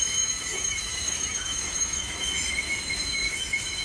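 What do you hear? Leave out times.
Subway train's steel wheels squealing against the rails, a loud, unbroken high squeal of several tones held at once over a low running rumble.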